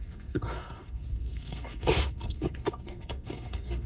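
Biting into a fried chicken sandwich, the battered chicken crunching, then quiet chewing with the mouth closed, with scattered faint crackles and clicks.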